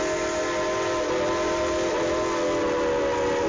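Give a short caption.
Steam locomotive's chime whistle blowing the road-crossing signal: two long blasts, a short one, and a last long one, each sounding several notes together. The first two blasts rise slightly in pitch as they start.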